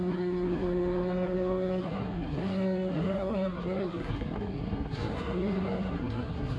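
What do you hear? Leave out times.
Baja trophy truck's engine heard from inside the cab, running hard at high revs. The revs drop sharply and climb back again several times, over a rough rumble of the truck on the dirt track.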